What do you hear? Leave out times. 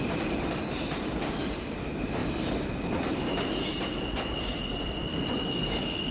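R160 E train rolling into the subway station: a steady low rumble with frequent clicks of wheels over rail joints.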